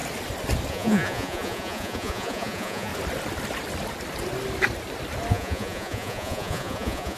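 Mountain stream running over stones, a steady rush of water, with a few sharp knocks on rock from people stepping across the stones.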